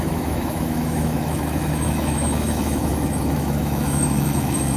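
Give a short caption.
Bell 206-type turbine helicopter landing and sitting on the pad, its two-bladed rotor beating steadily over a high turbine whine.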